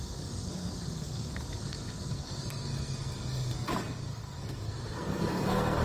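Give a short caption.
Two cats eating dry kibble from a plastic bowl, with faint crunching clicks, over a steady low rumble.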